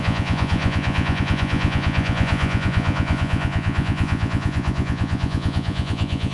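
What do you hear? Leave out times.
Mini tractor's single-cylinder diesel engine running steadily with a rapid, even chugging beat.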